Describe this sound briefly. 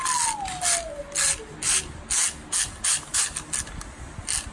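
Ratchet-like clicking from a plastic wind-up toy as its parts are turned in the hands.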